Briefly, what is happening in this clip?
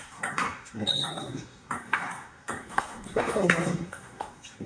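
A table tennis ball clicking off the table and the players' bats in rallies, a string of short, sharp clicks.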